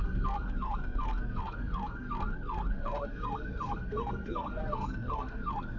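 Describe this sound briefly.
Ambulance siren in a fast yelp.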